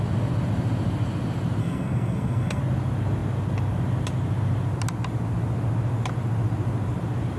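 Steady low drone of the diesel engines of a passing ferry and gravel carrier. A few short, sharp ticks sound between about two and a half and six seconds in.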